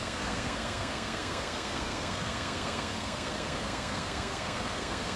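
Raven Cliff Falls pouring: a steady, even rush of falling water.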